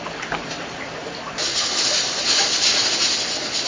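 Hair being washed at a basin: faint handling sounds, then a steady hissing rush of water and rubbing through wet hair starts suddenly about one and a half seconds in.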